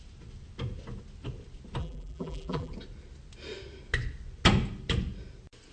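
Irregular metal clinks and knocks from a steel front-suspension bracket, bolts and tools being handled and fitted together, the loudest knock a little before five seconds in.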